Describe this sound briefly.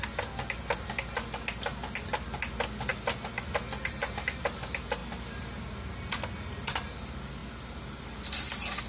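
Computer keyboard typing.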